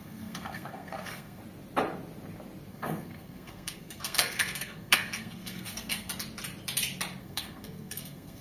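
Irregular light clicking and tapping of small objects being handled, with a few sharper clicks about one and a half, four and five seconds in.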